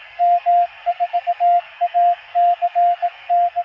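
Morse code (CW) sent as a steady beeping tone over radio static, spelling out the call sign KM4ACK in dots and dashes.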